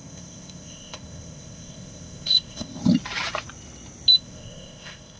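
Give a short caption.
Insects trilling steadily with short repeated high chirps, the sound of a jungle at night.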